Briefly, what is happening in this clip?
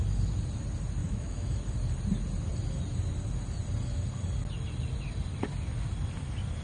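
Outdoor ambience: a steady high insect drone.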